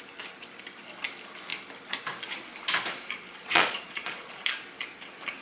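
Close-up chewing of a soft flour-tortilla taco with cheese, salsa and lettuce: a run of wet mouth clicks and smacks, the loudest about three and a half seconds in.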